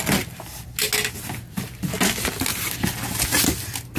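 Cardboard handling: rustling, scraping and irregular knocks as a shipping carton's flaps are opened and the small boxes packed inside are handled, with one sharp knock near the start.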